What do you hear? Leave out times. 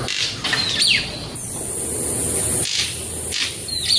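Tropical forest birds calling.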